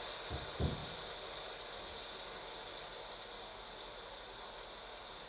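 Ginger-garlic paste frying in an aluminium kadai on a gas flame: a steady high sizzle that slowly dies down after a teaspoon of water was added, because the paste had stuck to the bottom. A single low thud about a second in.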